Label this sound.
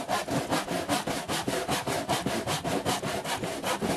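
hand saw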